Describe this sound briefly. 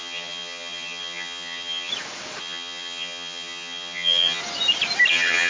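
Lesser prairie chickens calling faintly on a lek: scattered short high calls over a few low, held tones.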